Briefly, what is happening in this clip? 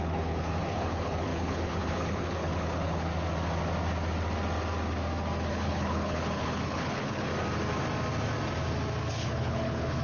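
MBTA commuter rail diesel locomotive running with a steady low drone as the train moves along the line.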